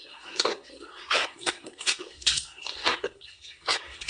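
Footsteps crunching and scuffing on a gritty, debris-strewn floor: a string of short, sharp crackles, irregular at about one or two a second.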